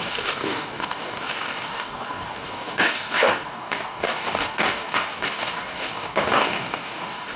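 A thin clear plastic snack tray and crisp seaweed sheets being handled, crinkling and clicking. It is faint for the first three seconds, then comes a handful of sharp crinkles and clicks as a sheet is taken out.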